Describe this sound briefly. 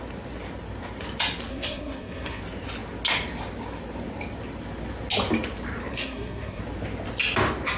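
Scattered light clinks and knocks of mugs and food being handled on a round metal serving tray during a meal.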